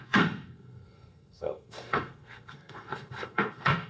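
Irish dance hard shoes striking a wooden dance floor: two loud beats at the start, a pause of about a second, then a quicker run of lighter taps ending in two loud beats near the end.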